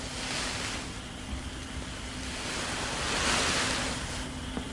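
Soft, wind-like rushing ambience that swells about three and a half seconds in and eases off again, over a faint low steady hum.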